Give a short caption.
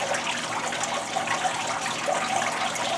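Homemade evaporative cooler running: water from its small pump trickling down the honeycomb cooler pad into the plastic tote, with the 20-inch box fan blowing through it, a steady rush of water.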